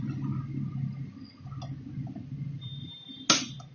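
Supply wire being handled and brought to a CFL bulb's circuit board, giving a few faint clicks and then one sharp, loud click about three and a half seconds in, over a low uneven rumble.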